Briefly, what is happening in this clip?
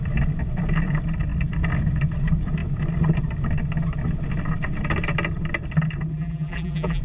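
STAR 660 6x6 truck's six-cylinder petrol engine running steadily as the truck drives over rough ground, heard from inside the cab.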